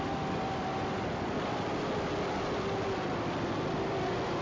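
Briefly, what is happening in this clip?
Steady, loud engine drone at high power over rushing noise.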